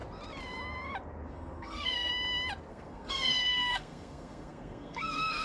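A black-and-white kitten meowing four times, each call under a second long and falling in pitch at its end. The first call is fainter than the other three.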